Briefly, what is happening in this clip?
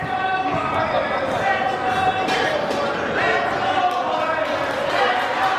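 Basketball game in a gymnasium, echoing.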